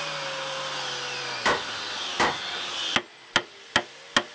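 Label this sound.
hammer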